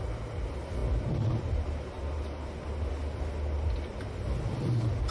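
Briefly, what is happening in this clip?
Jeep Gladiator driving slowly over a rough, muddy dirt trail, heard from inside the cab: a steady low rumble of engine and tyres.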